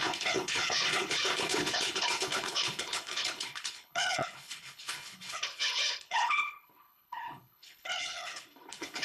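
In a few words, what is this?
squeaky toy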